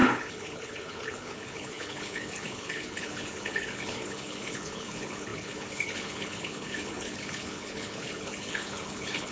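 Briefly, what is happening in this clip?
Aldi front-load washing machine in its wash cycle: water rushing and swishing in the drum over a steady motor hum.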